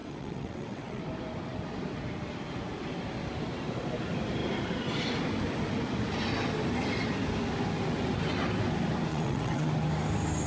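MPM 76 rubber-tyred metro train pulling into an underground station, its running noise growing steadily louder as it approaches and runs along the platform. There is a brief high-pitched squeal near the end, the loudest moment.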